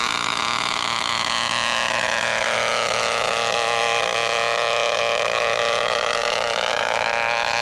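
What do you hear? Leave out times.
Radio-controlled scale model helicopter in flight: its small engine and rotor give a steady high-pitched whine.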